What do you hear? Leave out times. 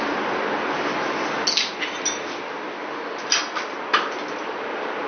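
Metal tools and bicycle parts knocking and clinking as a mountain bike's front wheel and disc brake caliper are fitted with a screwdriver, over a steady background hiss.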